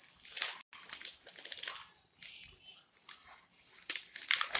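A crinkly plastic snack wrapper being handled and pulled open by hand, in irregular crackles and rustles.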